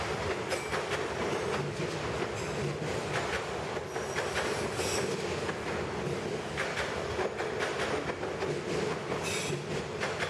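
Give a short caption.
Loaded autorack freight cars rolling past at close range: a steady rumble and clatter of steel wheels on the rails. Short high wheel squeals cut in now and then.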